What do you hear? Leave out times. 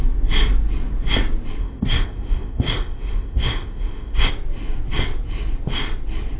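A woman doing kapalabhati (breath of fire).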